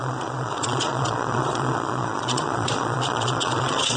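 Scattered light plastic clicks and taps as a clear plastic parts box is handled and its latched lid worked, the sharpest click near the end, over a steady low hum.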